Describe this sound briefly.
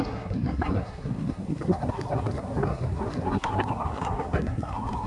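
Strong gusty wind buffeting an action camera's microphone.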